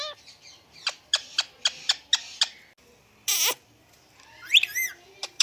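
Indian ringneck parakeet calling: a short wavering call, then a run of quick sharp chirps, one loud harsh screech about halfway through, and a rising warbled whistle followed by more quick chirps near the end.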